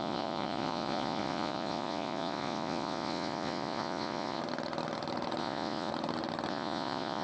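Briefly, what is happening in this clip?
Engines of wooden outrigger fishing boats running steadily, a continuous mechanical hum with an unchanging pitch.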